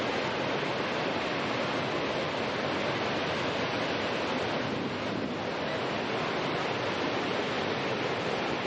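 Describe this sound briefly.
Niagara Falls' Horseshoe Falls: a steady, unbroken rush of water plunging into the gorge.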